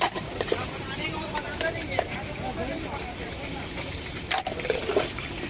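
Busy street ambience: steady traffic noise and background chatter, with a few sharp clicks.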